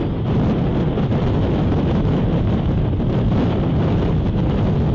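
Loud, steady wind noise buffeting an outdoor camera's microphone: a low, rumbling rush with no other distinct sound.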